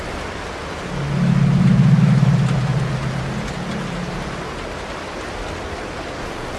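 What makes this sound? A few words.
drone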